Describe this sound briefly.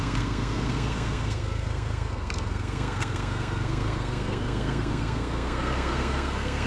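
Honda Trail 125's single-cylinder engine running steadily as the bike is ridden off-road, with a few sharp clicks and clatters.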